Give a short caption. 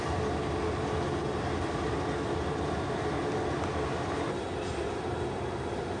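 Steady roar of a glass hot shop's furnace and glory hole burners.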